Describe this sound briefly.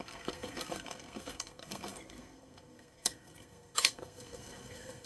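Wire balloon whisk stirring a thick flour-and-water batter in a stainless steel bowl.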